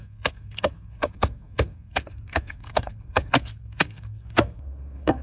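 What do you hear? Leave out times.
Axe blows chopping into a green-wood spoon blank held on a chopping stump.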